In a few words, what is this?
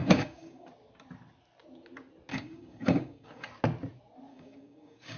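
multimeter probes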